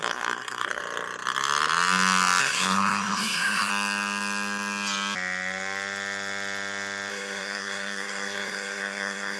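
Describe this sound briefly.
Small target drone's propeller engine on its launch rail, running rough at low speed.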